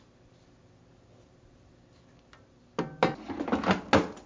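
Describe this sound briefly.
Air fryer running with a steady fan hum.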